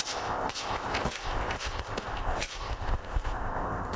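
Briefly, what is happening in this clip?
Two whips cracked in a two-handed freestyle routine: dozens of sharp cracks at an irregular pace, often several in quick succession, over steady background noise.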